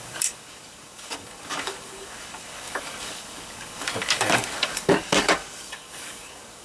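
A soldering gun's steady mains hum cuts off with a click about half a second in, as the trigger is let go. A few seconds later comes a cluster of sharp clunks and metallic clinks as the gun and tools are set down and handled on a wooden workbench.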